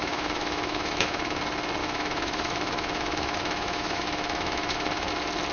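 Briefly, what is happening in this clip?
8mm film projector running: a steady mechanical whir with a constant hum, unchanging throughout.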